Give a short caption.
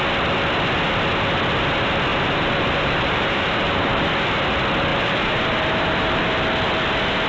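Twin-motor electric RC plane in flight, heard from a camera on its nose: a loud, steady rush of wind and propeller noise with the thin whine of its Emax CF2812 brushless motors.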